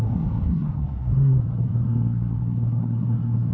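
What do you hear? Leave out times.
The 2.3-litre straight-six of a 1967 Mercedes-Benz 230 (W110), heard from inside the cabin while driving.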